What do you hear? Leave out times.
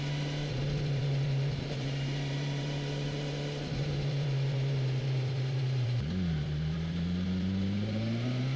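BMW S1000XR's inline-four engine under way, running at a steady note for long stretches.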